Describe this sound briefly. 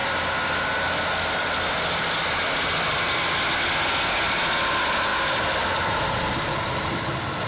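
Class 156 diesel multiple unit passing close by.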